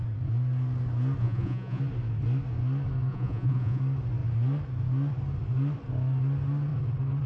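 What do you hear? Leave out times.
Snowmobile engine idling.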